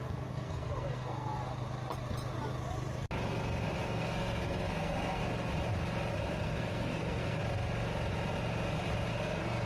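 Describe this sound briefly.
Open-air market sound: a small engine running steadily under the chatter of people nearby.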